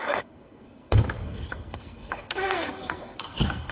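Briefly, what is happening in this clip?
Table tennis ball clicking back and forth off bats and table in rallies, a string of sharp ticks.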